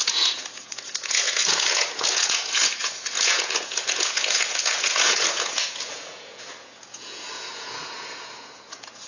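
Foil card-pack wrapper crinkling and tearing as a pack of hockey cards is opened. From about five and a half seconds in it turns to a quieter, steadier rustle of cards being slid and thumbed through.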